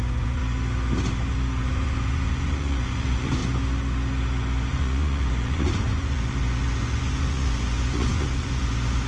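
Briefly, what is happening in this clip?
Schwing trailer concrete pump running.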